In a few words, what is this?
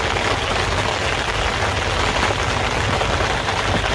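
rain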